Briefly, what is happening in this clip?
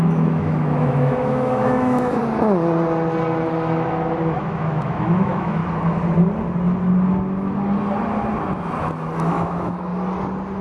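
Cars being driven hard on a race circuit, engines running at high revs the whole time.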